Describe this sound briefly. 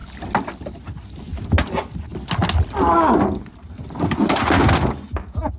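Water splashing and scattered knocks against a dive boat as divers surface and climb aboard, with short indistinct voices.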